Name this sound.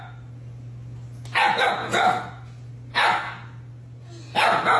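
dog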